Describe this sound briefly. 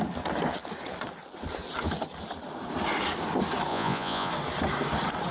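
Plastic kayak hull scraping and crunching across thin ice, with many sharp knocks as screwdrivers are jabbed into the ice to pull the kayak along.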